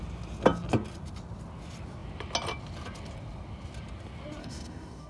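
Three short metal clinks on a steel lawn mower deck as the last engine mounting bolt is handled, the first two close together and the third a moment later.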